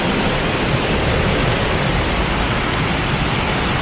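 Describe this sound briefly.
Steady city street ambience: road traffic running as a continuous hiss.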